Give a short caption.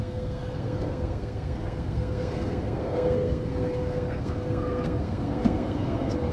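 An engine drone that grows steadily louder as it approaches.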